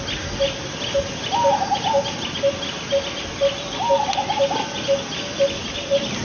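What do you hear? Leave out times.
Birds calling.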